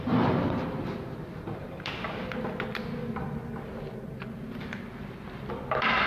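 Marker pen on a whiteboard: short taps and scratchy strokes as words are written, with a louder burst of sound near the end.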